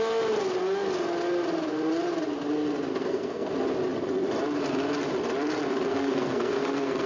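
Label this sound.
race car engine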